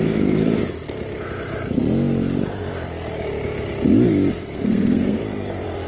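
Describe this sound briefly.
Dirt bike engine revving in a series of short throttle bursts, each rising and falling in pitch, about five in a row.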